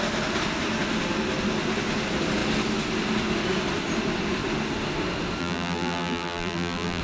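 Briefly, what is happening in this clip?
Car assembly-line factory noise: a steady rumble and hum of line machinery.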